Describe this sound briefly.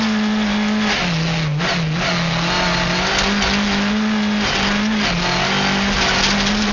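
Rally car engine heard loud from inside the cabin at full racing effort, its revs climbing and dropping sharply again and again with gear changes and lifts for corners. A steady hiss of tyres on gravel runs under it.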